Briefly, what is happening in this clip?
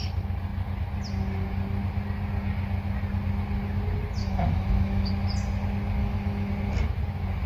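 Engine of a crane truck running steadily as it holds a lifted van, with short high bird chirps over it.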